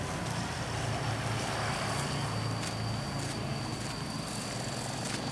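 A steady low motor drone, with a thin, steady high-pitched whine above it.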